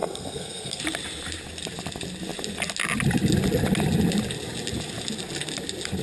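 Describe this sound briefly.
Scuba diver's regulator breathing underwater.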